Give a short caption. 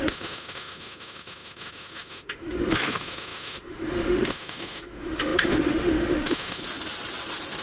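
MIG welder laying weld beads on steel fork tubing.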